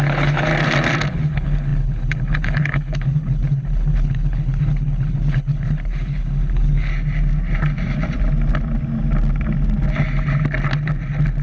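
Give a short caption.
Shell Eco-marathon prototype car running along the track, heard from inside its small shell: a steady low drone with many small knocks and rattles.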